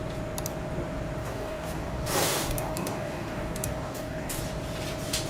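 Scattered computer mouse and keyboard clicks, with a brief louder rush of noise about two and a half seconds in and a faint steady hum underneath.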